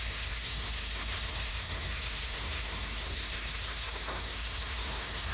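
Vegetables sizzling on a hot electric indoor grill plate, a steady hiss as they are turned with tongs; the sizzle cuts off suddenly near the end.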